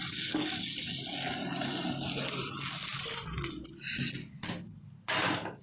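Hot water from boiled basmati rice pouring off through a steel colander as the rice is drained: a steady splashing rush that dies away about three and a half seconds in, followed by a few short, separate noises.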